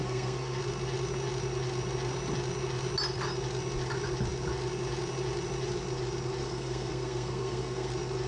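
Stand mixer running steadily, its wire whisk beating cake batter in a metal bowl, with one sharp click a little under three seconds in and a smaller one about a second later.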